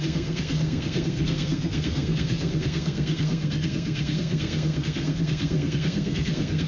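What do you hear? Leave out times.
Steady running noise of a train, heard inside the cab of the 1910 Swedish SJ E2 steam locomotive no. 1040, with a constant low hum under an even rushing noise.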